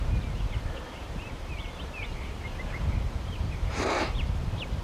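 Outdoor ambience of birds chirping faintly in many short, quick notes over a low steady rumble, with one brief rustle about four seconds in.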